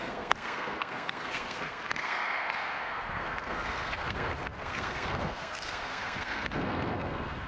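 Hockey skates scraping and carving on the ice as a player carries the puck up the rink, with a few sharp clicks of the stick on the puck. From about two and a half seconds in, a heavy rumble of wind on the microphone builds as the skater picks up speed.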